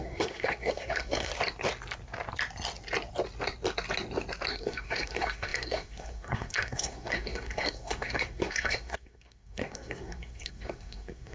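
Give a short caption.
Close-miked chewing and crunching of breaded, deep-fried pork cutlet and spicy noodles: many small crisp crunches and mouth sounds.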